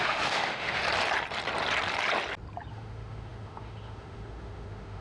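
Water swishing and snail shells clattering as a pan of freshwater snails is scrubbed by hand in pond water. About two and a half seconds in it cuts off abruptly to a faint low hum with a few soft ticks.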